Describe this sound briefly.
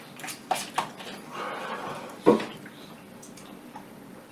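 Eating sounds: a metal spoon clicking and scraping in a ceramic bowl of beans.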